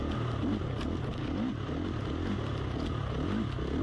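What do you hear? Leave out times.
KTM 350 XC-F dirt bike's single-cylinder four-stroke engine, heard up close from a handlebar mount, revving up and down again and again while riding a tight trail, with the clatter of the bike over rough ground.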